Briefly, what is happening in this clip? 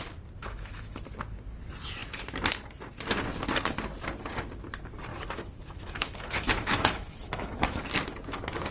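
A folded paper instruction sheet and packaging being handled and unfolded: irregular bursts of paper rustling and crinkling.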